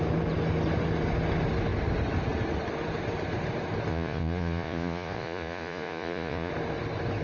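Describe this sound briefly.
Diesel tractor engine running steadily under load, dragging a levelling board through flooded paddy mud.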